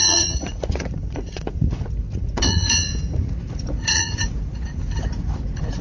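Steel rebar clanking three times against a rebar column cage, each strike ringing briefly with a bright metallic tone, the first loudest.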